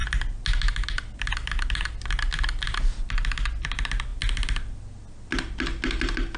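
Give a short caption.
Typing on a custom mechanical keyboard: lubed Durock L4 Creamy Purple switches on an aluminium plate, with foamed case and PBT keycaps, keystrokes coming in quick runs with brief pauses between them.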